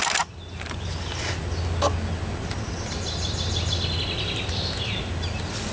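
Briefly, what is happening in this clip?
Small woodland birds singing in short high warbling phrases, broken by a few loud sharp clicks.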